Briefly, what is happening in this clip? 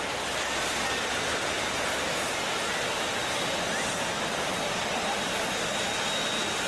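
Union Pacific 4014 "Big Boy", a 4-8-8-4 articulated steam locomotive, rolling slowly by with a steady hiss and rumble of steam and running gear.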